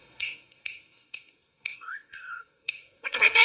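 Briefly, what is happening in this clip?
Indian ringneck parakeet making a handful of sharp clicks and a short rising-and-falling whistle.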